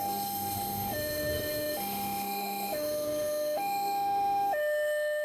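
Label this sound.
level crossing alarm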